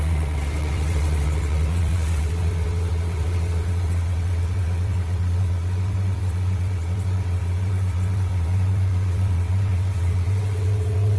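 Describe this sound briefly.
Mack DM truck's diesel engine running steadily under way, heard from inside the cab as a deep, loud drone.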